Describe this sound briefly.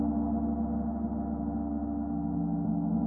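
Gongs played in a gong bath.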